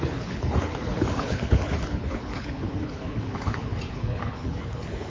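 A pony's hooves cantering on a sand arena surface: uneven low thuds as it goes round the course.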